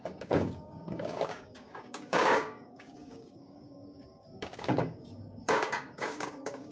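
Knocks and clatters of stripped rice-cooker parts, metal and plastic housings and lids, being handled and set or tossed down during dismantling. There are about eight separate hits, the loudest about two seconds in, with a faint steady high-pitched tone behind them.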